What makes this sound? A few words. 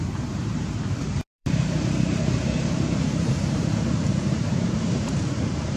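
background noise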